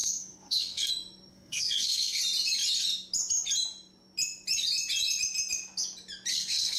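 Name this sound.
lovebird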